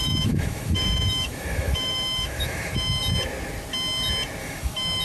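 Rocket flight-computer altimeter beeping out its recorded peak altitude: a high-pitched beep about once a second, six in a row. They are part of a run of seven that reads out the first digit, 7, of a 7,558-foot apogee.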